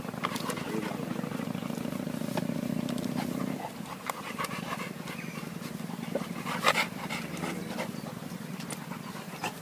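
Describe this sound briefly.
An American Staffordshire Terrier and a Great Dane puppy panting as they play-wrestle.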